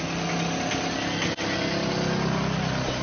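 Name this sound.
vehicle engine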